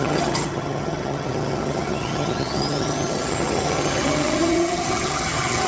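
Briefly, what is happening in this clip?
CNC router running: a spindle spins up.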